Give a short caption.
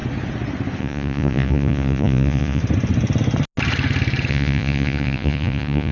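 Motorcycle engine running steadily, a low rapid putter, with a few faint clicks.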